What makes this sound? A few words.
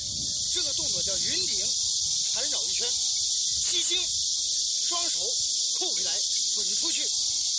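speech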